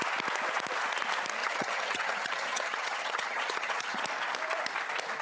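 Audience applauding: a dense run of many hands clapping, with a few single sharp claps standing out above the rest.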